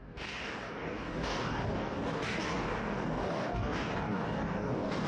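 Ice hockey play in an indoor rink: a steady wash of skates on the ice, with sharp clacks and thuds of sticks, puck and boards scattered through it, the loudest about two seconds in. The sound comes in suddenly from silence at the start.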